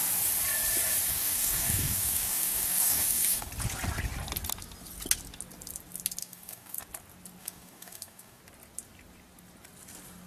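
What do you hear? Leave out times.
Water spraying from a garden-hose-fed PVC underbody wash wand, a steady hiss of spray onto the vehicle and wet pavement.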